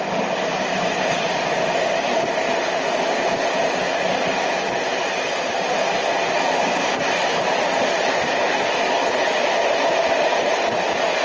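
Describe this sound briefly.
Passenger train running, heard from inside the carriage.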